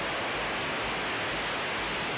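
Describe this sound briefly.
Falcon 9 first stage's nine Merlin engines at full thrust during liftoff: a dense, steady rush of noise that comes in suddenly and holds at an even level.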